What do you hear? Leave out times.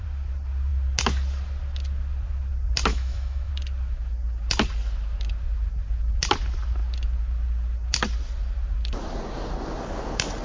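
Air pistol firing .177 pellets.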